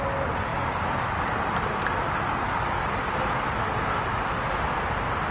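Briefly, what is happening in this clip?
Steady roar of distant road traffic.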